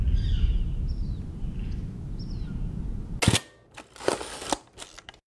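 Medium-format film camera's shutter firing with one sharp clack about two-thirds of the way in, followed by a few quieter mechanical clicks. Before it there is a steady low outdoor rumble with a few faint high chirps.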